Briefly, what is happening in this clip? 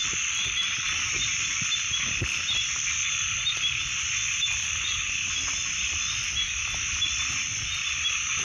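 Night chorus of many frogs calling together without a break, a dense mass of high, rapidly repeated calls, with a few brief clicks scattered through it.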